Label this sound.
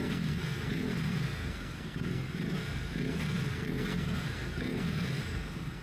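motorcycle exhaust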